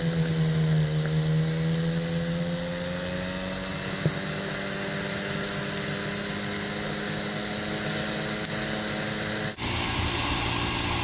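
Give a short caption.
Racing kart engine heard from on board while lapping, its revs dipping and climbing again several times as it slows and accelerates.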